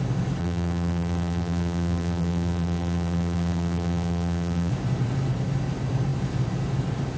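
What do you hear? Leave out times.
A steady low hum over a faint even hiss, with no ticking.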